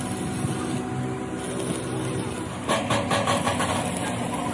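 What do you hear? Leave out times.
Metal-workshop noise.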